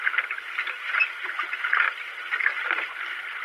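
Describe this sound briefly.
Kayak paddle strokes splashing as the blades dip and pull through the water, over a steady rush of water along the racing kayak's hull. The sound is thin, with no deep or high end.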